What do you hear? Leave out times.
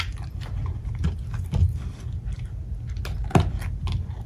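A German shorthaired pointer chewing an air-dried, hair-on whole pig foot: irregular crunching and gnawing.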